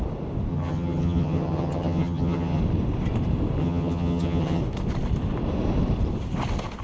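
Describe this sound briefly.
Wind rushing over a helmet-mounted camera's microphone as a Kona Operator downhill mountain bike rolls fast down a dirt forest trail, mixed with tyre noise and rattling from the bike.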